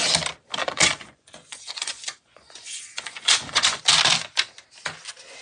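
Stampin' Up paper trimmer's blade carriage slid along its rail, cutting a strip of designer paper in a short rasp at the start, followed by a click and then a quick run of four sharp clicks and taps as the trimmer and paper are handled.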